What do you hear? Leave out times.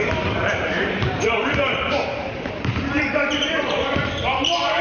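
A basketball bouncing on a hardwood court during a scrimmage, amid players' indistinct calls and shouts in a large gym.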